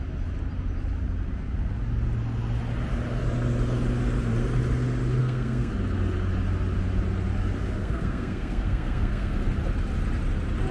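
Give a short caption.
Street traffic.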